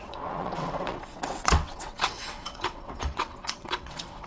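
Metal chopsticks and a spoon clicking and tapping against ceramic bowls and plates while eating, a rapid run of light clicks through the second half, with one heavier knock about one and a half seconds in.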